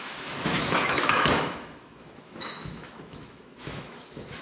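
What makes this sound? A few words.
plastic tarp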